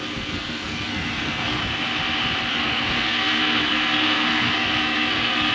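Rooftop refrigeration condensing unit running, the steady hum of its compressor and condenser fan under a broad rushing noise that grows gradually louder. The unit is running with a freshly added suction accumulator, at about 21 degrees compressor superheat.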